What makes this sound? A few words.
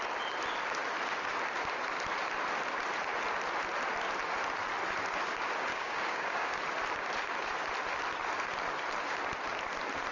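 applause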